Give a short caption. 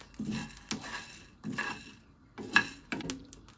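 Small wooden spoon stirring buckwheat groats in a dry hot pan while they are popped like popcorn.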